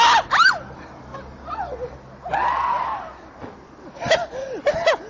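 A girl screaming in fright: two sharp high shrieks right at the start, a longer scream about two and a half seconds in, and short yelps near the end.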